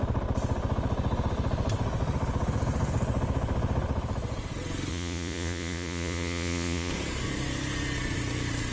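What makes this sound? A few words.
motorcycle engine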